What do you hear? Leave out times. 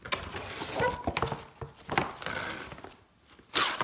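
Handling noises.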